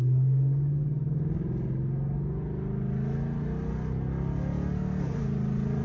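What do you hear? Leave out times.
Ford Mustang GT's 5.0-litre V8 accelerating hard from a stop with traction control off, heard from inside the cabin with the window down.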